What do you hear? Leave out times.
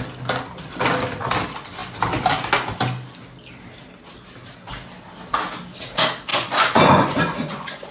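Plates and cutlery clattering and knocking on and off as babies eat, in short irregular bursts with quieter gaps.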